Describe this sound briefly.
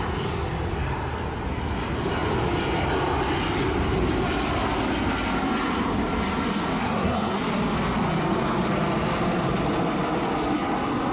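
Jet engines of a Boeing 737 airliner on final approach, passing low overhead.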